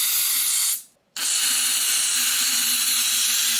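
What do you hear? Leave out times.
An aerosol can of silly string spraying in hissing bursts.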